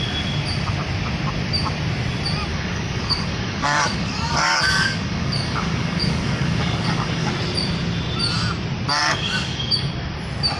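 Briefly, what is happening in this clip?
Domestic geese honking in loud bouts of calls.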